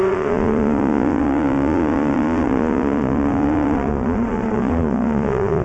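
Ferrari 458 Italia's 4.5-litre V8 heard from inside the cabin at speed on track. Its revs climb at first, then fall as the car slows, with two downshifts that each kick the revs up sharply, about two and four and a half seconds in.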